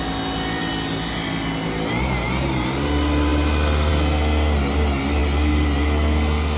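Cordless polisher running against a plastic headlight lens, a steady motor hum that drops in pitch and gets louder about two and a half seconds in.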